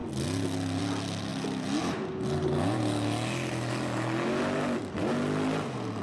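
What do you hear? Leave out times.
Mega mud truck's engine revving hard, its pitch climbing and dropping again and again as the driver works the throttle, with a rushing noise of spinning tyres and flung mud under it.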